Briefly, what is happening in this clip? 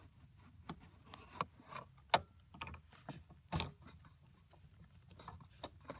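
Scattered plastic clicks and small knocks as a screwdriver pries a yellow seat-airbag connector off its bracket under a car seat.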